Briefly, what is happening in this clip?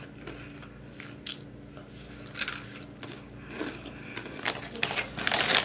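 Shiny plastic Takis chip bag crinkling and rustling as it is handled and reached into. It comes in irregular bouts.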